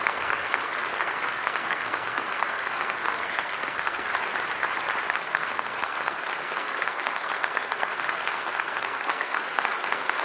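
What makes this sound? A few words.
audience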